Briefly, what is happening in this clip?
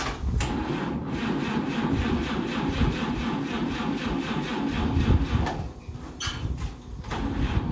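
Old fire truck engine being cranked by its starter in three long attempts, with short clicks between them, and never catching: a cold-weather no-start.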